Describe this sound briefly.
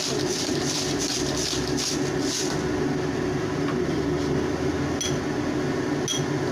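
A metal spoon scrapes and clinks against a bowl and a small frying pan as food is stirred over a gas burner.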